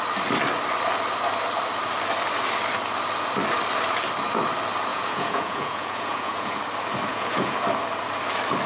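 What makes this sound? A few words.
stirring spatula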